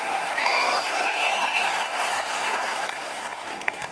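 Audience applause, a dense patter of many hands clapping, with a couple of high gliding whistles over it. It swells up quickly and then fades away.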